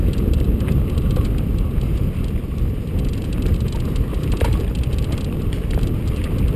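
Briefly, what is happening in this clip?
Mountain bike riding fast down a dirt singletrack: a steady low rumble of knobby tyres on dirt and wind buffeting the microphone, with occasional clicks and rattles from the bike over bumps.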